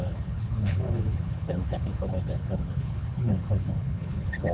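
Steady, high-pitched insect drone over a low background rumble, with faint intermittent voices in the distance.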